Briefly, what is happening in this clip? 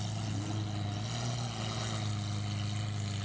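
Lamborghini Aventador Roadster's V12 with an IPE Innotech exhaust idling.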